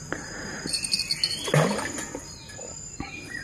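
Steady high-pitched buzzing of insects in tropical riverside forest, with faint bird calls. Small clicks of fishing tackle being handled as a hook is baited, the loudest a sharp click a little under one and a half seconds in.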